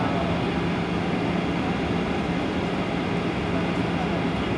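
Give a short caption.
Cabin noise of a Boeing 737-800 taxiing at low thrust, heard from inside the cabin at a window seat: its CFM56-7B turbofans run at a steady idle with an even rushing noise and a steady low hum, with no spool-up.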